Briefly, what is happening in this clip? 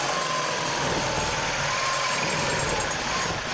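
Cordless reciprocating saw cutting a slot in a tractor pedal bush, the blade sawing steadily through the metal.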